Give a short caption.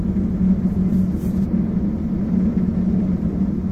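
Steady low rumble of an InterCity passenger coach running at speed, heard from inside the carriage: wheels rolling on the rails, swelling slightly a few times.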